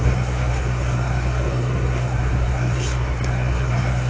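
Passenger boat's engine running steadily with a low drone. About three seconds in, a brief high squeak sounds over it.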